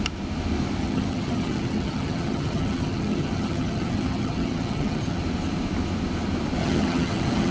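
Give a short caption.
Steady rumble and wheel-on-rail noise heard inside a moving GO Transit bilevel passenger coach.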